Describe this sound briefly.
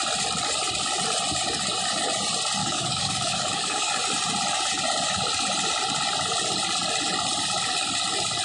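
Single-cylinder diesel engine of a kuliglig, a hand tractor pulling a cart, running steadily while under way: a fast, even, rattling chug.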